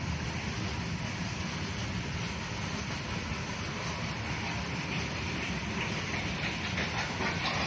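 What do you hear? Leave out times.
Freight train of covered wagons rolling past: a steady rumble of steel wheels on the rails with clattering over the rail joints.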